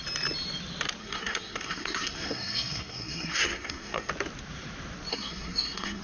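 Sharp plastic clicks and knocks of a RadRunner e-bike's frame battery being unlocked with its key and pulled out of its mount, the loudest knock about three and a half seconds in, over a steady low hum.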